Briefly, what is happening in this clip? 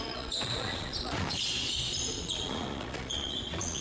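A basketball bouncing on a hardwood gym floor during a game, echoing in the large gym, with voices calling out over it.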